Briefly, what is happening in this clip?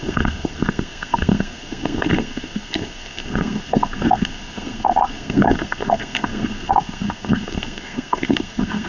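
Muffled underwater gurgling and rumbling with scattered irregular clicks and knocks, heard through a submerged camera in a river current.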